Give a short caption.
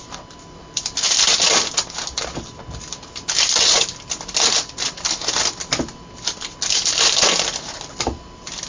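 Foil card-pack wrappers crinkling and tearing as packs of Panini Contenders football cards are handled and ripped open, among irregular clicks and taps of cardboard and packs.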